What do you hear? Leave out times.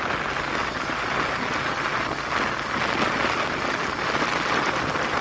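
Steady hiss of road and wind noise from a vehicle driving slowly along a city street.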